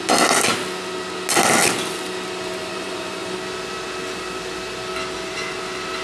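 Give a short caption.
Stick (arc) welding on thin 1 mm galvanized square steel tube.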